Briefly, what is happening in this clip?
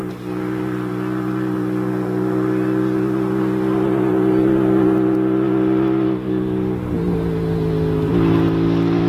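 Side-by-side UTV race cars' engines running at high revs.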